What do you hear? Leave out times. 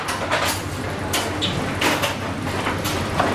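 Kitchen clatter of chapatis being rolled by hand: wooden rolling pins and steel plates knocking irregularly, over a steady low rumble, with faint voices now and then.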